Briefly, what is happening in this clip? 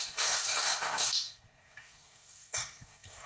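Metal spoon stirring and scraping spice paste around an aluminium wok with a little oil.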